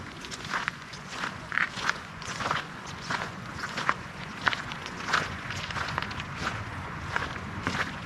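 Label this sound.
footsteps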